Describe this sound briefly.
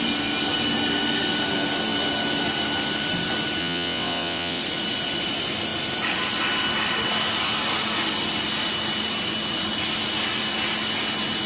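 CNC drilling machine's spindle drilling into a steel plate with coolant spraying: a steady hiss and a thin high whine throughout.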